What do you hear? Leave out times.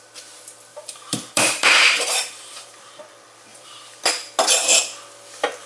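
A handful of faint, separate knocks as a Chinese cleaver chops raw chicken drumsticks on a thick wooden chopping block, with quiet gaps between strokes.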